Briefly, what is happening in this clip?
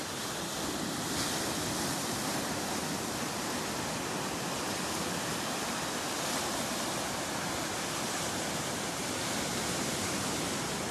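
Ocean surf: waves breaking and washing up a sandy beach, a steady rush that swells and eases a few times.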